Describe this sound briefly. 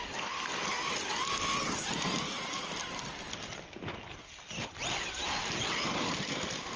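Traxxas XRT 8S electric RC truck driven hard over gravel: its brushless motor whines up and down in pitch with the throttle over a steady rush of tyres on gravel. Several sharp thumps.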